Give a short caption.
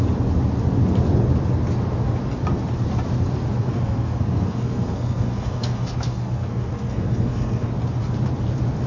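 Steady rain with low rolling thunder.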